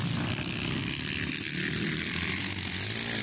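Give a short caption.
Dirt-bike engines racing on a motocross track, revving up and down as the bikes accelerate and pass.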